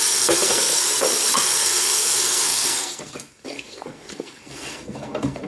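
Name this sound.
water tap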